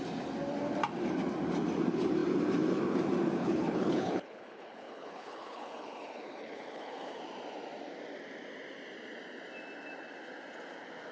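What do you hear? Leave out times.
Metre-gauge trams running: an Electron T3L44 low-floor tram pulls into a stop.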